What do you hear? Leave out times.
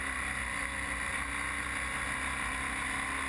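BMW R1200S's air-cooled flat-twin boxer engine ridden hard, revs repeatedly falling off and climbing again.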